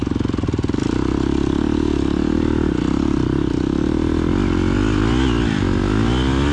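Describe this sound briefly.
Husqvarna FE250 enduro motorcycle's single-cylinder four-stroke engine running as the bike is ridden, holding a fairly steady note.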